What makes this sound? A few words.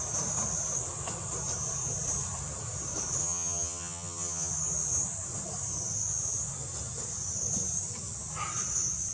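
insects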